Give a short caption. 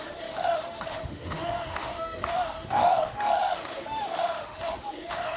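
A large crowd of protesting workers, men and women, chanting slogans together in a steady, repeating rhythm.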